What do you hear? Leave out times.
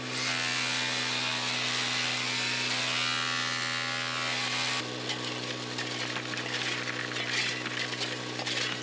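The small gasoline engine of a Keene dry washer's blower running steadily at a constant speed, with its pitch shifting slightly a few times, while dirt is fed through the machine.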